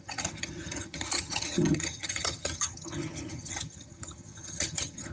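Thin metal cutting die being lifted and peeled off freshly die-cut cardstock by hand: faint crinkling paper with a scatter of small clicks and ticks as the cut butterflies come free.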